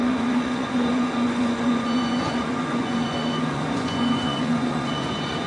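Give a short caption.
Class 460 electric multiple unit (Siemens Desiro ML) pulling out of the station at low speed, its drive giving a steady low hum.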